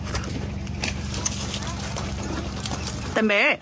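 Footsteps on a gravel path, with scattered small clicks over a steady low hum. Near the end a person's voice calls out briefly and loudly, its pitch wavering.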